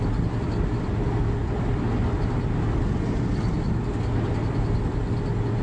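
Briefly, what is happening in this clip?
Semi-truck cruising at highway speed, heard from inside the cab: a steady low drone of engine and road noise.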